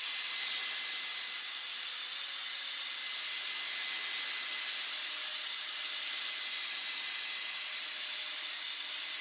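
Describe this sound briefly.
CNC router spindle running as its bit mills a flat pocket into a wooden baseball bat: a steady high-pitched hiss with thin whining tones.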